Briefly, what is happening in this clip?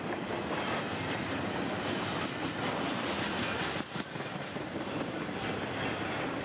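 Double-stack intermodal freight train rolling past close by: a steady, loud rumble of wheels on rail from the passing container and trailer cars.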